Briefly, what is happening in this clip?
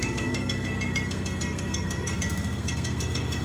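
Steady hum of a running workshop machine motor, with rapid, regular metallic ticking over it.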